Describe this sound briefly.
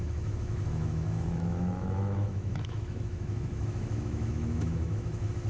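Motorcycle engine pulling through the gears: its pitch climbs and drops back at each shift, several times in a row, over wind noise on the microphone.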